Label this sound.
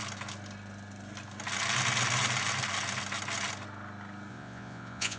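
sewing machine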